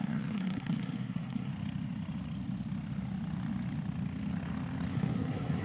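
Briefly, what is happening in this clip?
Pack of Briggs & Stratton LO206 four-stroke single-cylinder racing karts running at race speed, their engines swelling and fading as they pass close by several times.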